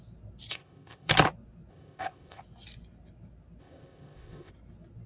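Hands handling paper and a fabric ruffle on a craft cutting mat: scattered small clicks and rustles, with one louder knock about one and a half seconds in.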